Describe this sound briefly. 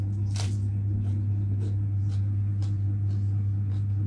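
Close-up crunching and chewing of raw vegetables.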